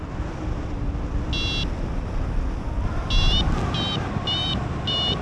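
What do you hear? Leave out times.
Airflow buffeting the microphone in flight, with a paragliding variometer app on a phone giving short rising beeps.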